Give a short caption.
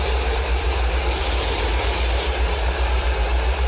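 Wind buffeting the microphone, a heavy flickering low rumble over a steady background hum.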